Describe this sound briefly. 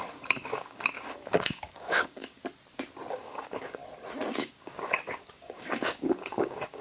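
Close-up eating sounds of watermelon chunks and konjac jelly: wet slurps, smacks and juicy chewing, a dense uneven run of small clicks with no pauses for talk.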